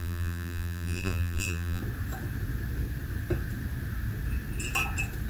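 Light clicks and clinks as a large glass telescope mirror is set down and shifted into its mirror cell, scattered across several seconds with the clearest chink about five seconds in, over a steady low background hum.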